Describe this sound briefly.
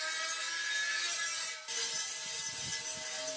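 Handheld electric angle grinder with an abrasive disc grinding rust off a steel hoe blade.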